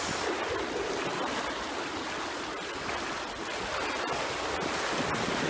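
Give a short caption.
Small sea waves lapping against a rocky seawall, with wind buffeting the microphone.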